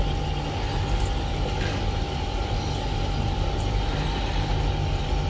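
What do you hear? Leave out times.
Aquarium filter running: a steady low hum with a constant thin tone and a faint trickle of water.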